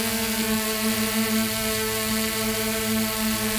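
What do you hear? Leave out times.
Hexacopter's electric motors and propellers running in flight, heard up close from a camera mounted on the craft: a loud, steady whining hum whose pitch wavers slightly, over a strong hiss.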